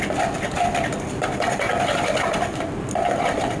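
Wooden stir stick clicking and scraping against the sides of a plastic pouring jug as melted soap base is stirred: faint, irregular small ticks.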